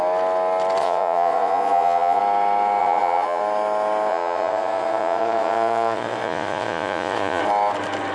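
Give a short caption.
Honda Tact AF24 scooter's small two-stroke engine running on the road, loud through its newly fitted aftermarket air cleaner.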